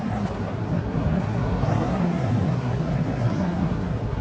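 Steady low hum of a running motor or engine, with a few faint short high chirps over it.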